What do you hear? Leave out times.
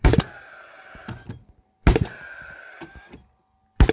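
Hammer blows driving nails into the wooden floor boards of a lean-to shelter.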